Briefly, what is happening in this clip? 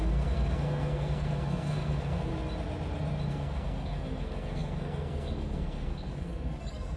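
Scania L94UB bus's rear-mounted diesel engine heard from inside the saloon, pulling away with its pitch climbing through the gears, settling to a steady cruise.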